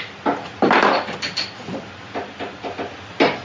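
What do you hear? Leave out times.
Sharp knocks and clatters of wooden pieces and hard objects being handled and set down on a workbench.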